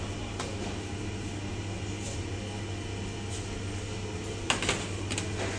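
Steady low machine hum, like a fan or cooling unit running, with a few short sharp clicks of a steel knife against a stainless steel worktable: one at the start and two close together about four and a half seconds in.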